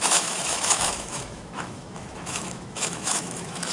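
Thin clear plastic packaging crinkling and crackling in the hands in irregular bursts as a small pocket microscope is unwrapped.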